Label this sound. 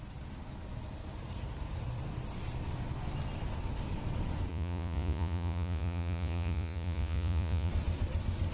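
engine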